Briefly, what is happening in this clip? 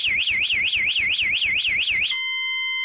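Cicada A6 bicycle anti-theft alarm sounding.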